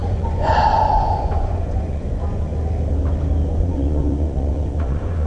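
Outdoor streamside noise: a steady low rumble of wind and moving water on the microphone, with a brief noisy rush about half a second in.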